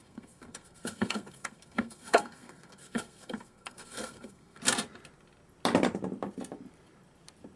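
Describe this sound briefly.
Screwdriver working a cap out of a hole in a metal wall-pack light housing: irregular metallic clicks and scrapes.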